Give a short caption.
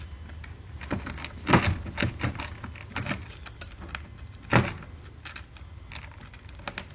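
Irregular metallic clinks, taps and rattles of quarter-20 seat bolts being started and finger-tightened by hand into a golf cart's seat frame.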